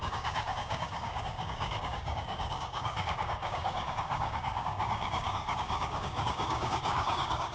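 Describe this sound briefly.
LMS 'Jubilee' class 4-6-0 steam locomotive No. 45617 Mauritius working hard up a steep gradient without a banking engine, hauling a passenger train; its exhaust beats grow steadily louder as it approaches slowly.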